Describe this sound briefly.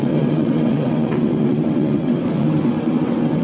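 Steady whooshing noise of a machine or blower running.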